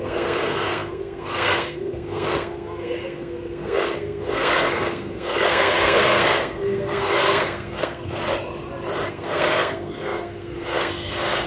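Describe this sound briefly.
Small DC gear motors and front sweeping brush of a homemade robotic sweeping truck running across a stone floor.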